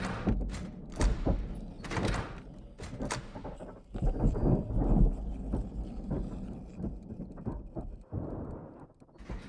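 A mechanical contraption of metal frame, tubing and wooden panels working, with irregular knocks, thuds and sliding clunks. The sounds are busiest and loudest in the first five seconds and thin out afterwards.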